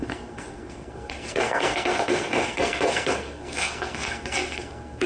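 Pancake batter being stirred by hand in a mixing bowl: a run of wet strokes and scrapes, about three or four a second, starting after a quiet second and growing fainter, then a sharper knock near the end.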